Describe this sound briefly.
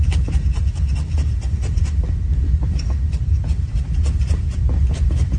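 Barbed felting needle stabbing repeatedly into wool to attach a band of fibre, a faint, quick, steady run of soft pokes over a low room hum.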